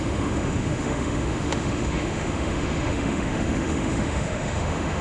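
Outdoor ambience: a steady low rumble with a few faint, short high chirps of small birds, and one light click a little under two seconds in.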